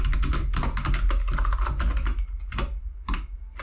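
Typing on a computer keyboard: a quick run of keystrokes that thins out to a few separate taps toward the end.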